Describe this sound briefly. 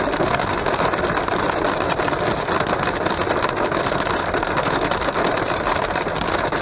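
Heavy rain drumming on a car's windshield and roof, heard from inside the cabin together with tyre noise on the wet road.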